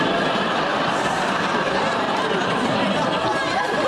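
Sitcom studio audience laughing. The laughter starts suddenly and holds steady.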